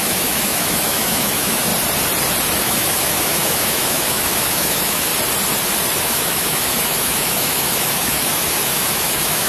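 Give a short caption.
Waterfall cascading over rock slabs.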